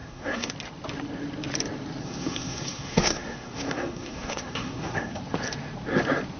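Footsteps with scattered light knocks and rustles, a person walking with a handheld camera.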